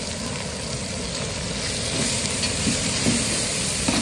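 Sliced onions sizzling steadily in oil in a large aluminium pot; about halfway through a metal ladle starts stirring and scraping through them and the sizzle grows louder.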